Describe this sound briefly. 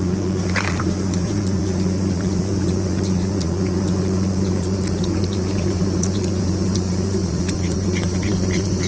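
Steady low mechanical hum with a constant pitched drone, unchanging throughout, with a few faint clicks over it.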